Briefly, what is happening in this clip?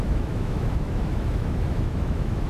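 Steady, loud rushing noise, heaviest in the low range, with no distinct events.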